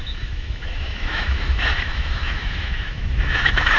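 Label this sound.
snow sliding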